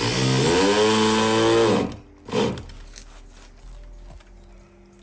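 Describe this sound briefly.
Corded electric drill run into a cabinet panel.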